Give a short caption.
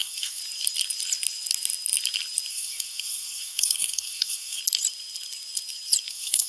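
LEGO pieces being handled and snapped together: irregular light plastic clicks and ticks, with several sharper clicks standing out, over a faint steady high whine.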